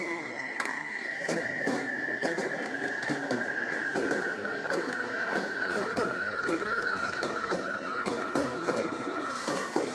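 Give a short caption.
Fireworks display: a dense, irregular run of bangs and crackling bursts.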